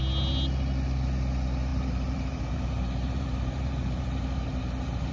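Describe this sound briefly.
JCB backhoe loader's diesel engine running steadily under load.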